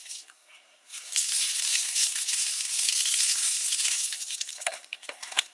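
Water poured from a scoop splashing over a hanging fish and onto the concrete as it is rinsed. The pour starts about one and a half seconds in and runs steadily for about three seconds, then breaks up into a few last drips and splashes.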